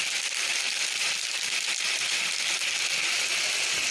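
Thick vegetable curry sizzling steadily in an aluminium kadai, with a few light scrapes and clicks of a metal spatula stirring it.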